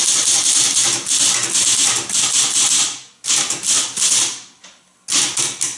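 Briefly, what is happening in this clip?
Manual typewriter being typed on: quick runs of key strikes with the typebars hitting the paper, broken by short pauses.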